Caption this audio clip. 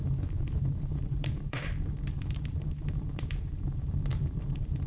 crackling-fireplace-nature-sounds-8012
Fire, crackle, burning, soun, crackling